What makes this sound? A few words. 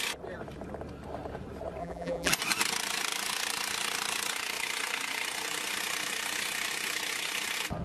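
vehicle engine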